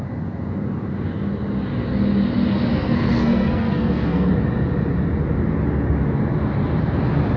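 Street traffic noise with a motor vehicle passing close by, swelling about two to three seconds in.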